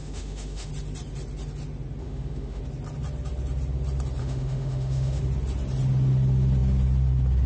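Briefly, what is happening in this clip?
Garlic being grated on a flat metal hand grater.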